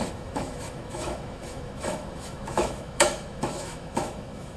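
Wooden spatula stirring and scraping rice flour in ghee around a nonstick pan: soft, irregular scrapes and taps, about two a second, as the flour is roasted.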